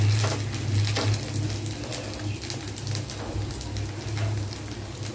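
Oats chapatti batter, topped with a little oil, sizzling gently in a non-stick frying pan, with many small irregular crackles and pops over a steady low hum.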